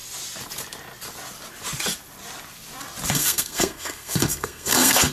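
Cardboard shipping box being handled and set down: a few knocks and rubs from about two and a half seconds in, the loudest a short scraping rush about four and a half seconds in.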